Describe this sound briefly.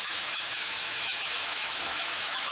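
Ground onion-tomato paste sizzling in hot oil in a kadai while a wooden spatula stirs it, with small crackles through the hiss.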